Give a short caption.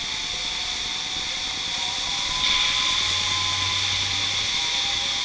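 Typhoon wind and heavy rain.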